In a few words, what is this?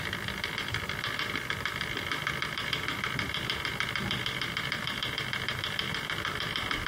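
display turntable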